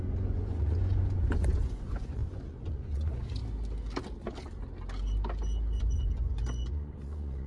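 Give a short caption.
Jeep Gladiator driving on a dirt trail: a low engine hum that rises and falls, with scattered knocks and rattles over the rough ground.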